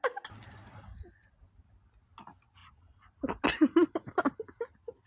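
Short bursts of human voice with a quiet stretch of about two seconds between them. In the second half comes a louder run of quick, pulsed vocal sounds.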